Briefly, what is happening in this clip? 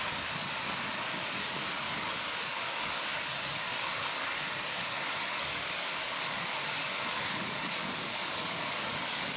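SNCF 141 R Mikado (2-8-2) steam locomotive working slowly toward the listener with its train, a steady loud hiss of steam, the white steam at cylinder level pointing to open cylinder drain cocks.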